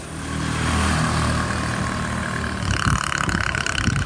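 A motor vehicle engine running in the street: a steady low hum, then a louder, rougher noise from about two and a half seconds in.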